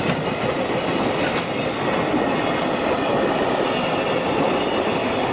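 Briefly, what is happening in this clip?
A long freight train of container wagons running past close by, its wheels clattering over the rails in a dense, steady rumble.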